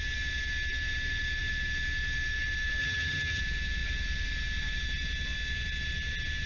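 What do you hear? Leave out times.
Helicopter in flight, heard from inside the cabin: a steady high-pitched engine whine over the fast low beat of the rotor blades.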